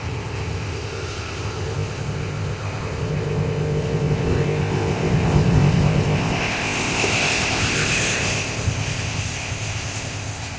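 A motor vehicle passing by: its engine grows louder, drops in pitch as it goes past about halfway through, then fades away.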